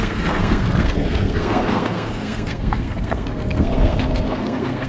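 Sea kayak being paddled through marsh grass: paddle strokes in the water and reed stems brushing and crackling along the hull, over wind on the microphone.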